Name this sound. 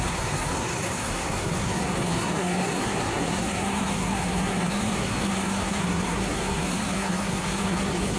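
truck engine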